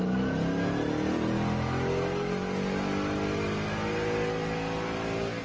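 2021 Mustang GT's 5.0-litre Coyote V8, with a stock engine, at full throttle on a chassis dyno. Engine speed climbs steadily for about six seconds, then the throttle closes and it falls away near the end.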